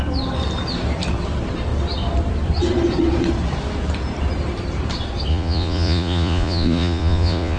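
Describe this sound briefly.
Birds chirping over and over in short, quick calls over a steady low hum. Now and then there are the eating sounds of the meal: a few light clicks and soft thuds of forks and mouths.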